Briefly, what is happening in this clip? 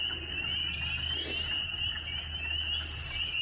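A dense spring breeding chorus of frogs in a snowmelt-flooded woodland pool: many overlapping high-pitched trilling calls running together without a break.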